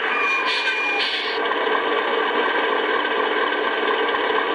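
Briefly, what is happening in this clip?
Radio-controlled model truck's drive whirring as it slows to a stop.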